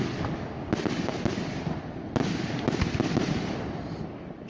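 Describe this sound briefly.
Daylight aerial fireworks: a rapid, irregular series of shell bursts.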